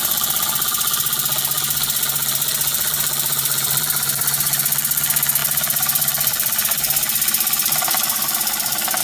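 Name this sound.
steam engine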